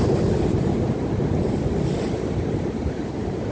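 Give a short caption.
Atlantic surf breaking over rocks.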